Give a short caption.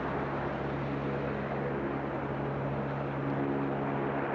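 Airbus Helicopters EC130T2 (H130) flying away after takeoff: the steady beat and whine of its single turboshaft engine, main rotor and shrouded Fenestron tail rotor.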